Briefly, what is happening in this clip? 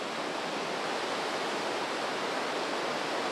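Fast-flowing Breitach mountain river rushing through a rocky gorge: a steady, unbroken roar of water.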